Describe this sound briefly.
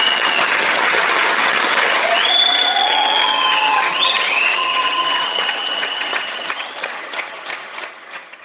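Audience clapping hard.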